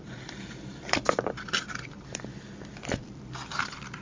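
Small paper craft pieces being handled by hand: a few light taps and clicks with faint rustling, clustered about a second in and again near three seconds.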